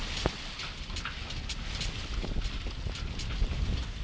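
Wind buffeting the microphone on a small sailboat under sail, a loud, steady low rumble, with scattered light splashes of water against the hull and one sharp knock about half a second in.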